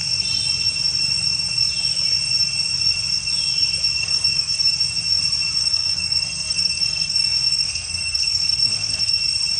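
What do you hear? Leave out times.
Insects droning steadily at a high pitch over a constant low rumble.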